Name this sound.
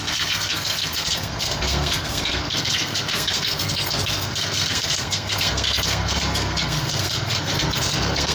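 deep frying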